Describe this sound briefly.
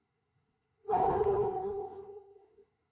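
A man's deep breath close to the microphone.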